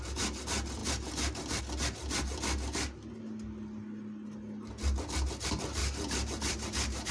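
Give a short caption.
Boiled lotus stem being grated on a stainless steel box grater: rapid, rhythmic rasping strokes.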